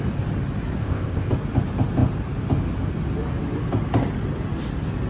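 Steady din of a busy hawker food centre, with a few short clicks and knocks in two small clusters, about one and a half seconds in and near the end.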